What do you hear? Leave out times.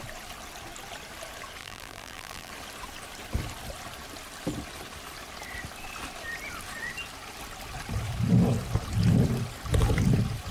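Water beads shifting and spilling as a plastic toy net scoops and stirs through them in a plastic bin.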